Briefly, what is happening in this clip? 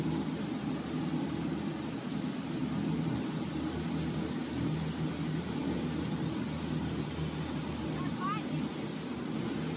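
High-speed BOPP tape slitting machine running at production speed: a steady mechanical hum and whirr from its rollers and rewind shafts as film is slit and wound onto rolls of tape.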